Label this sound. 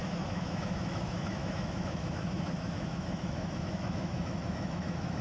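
diesel locomotive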